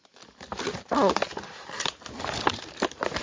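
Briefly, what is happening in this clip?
Plastic packaging crinkling and crackling in irregular rustles as an action figure is pulled free of its box and plastic tray.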